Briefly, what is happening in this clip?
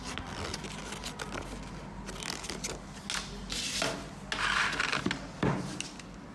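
Paper cards and plastic packaging being handled: intermittent rustling and crinkling, with scattered small clicks and taps.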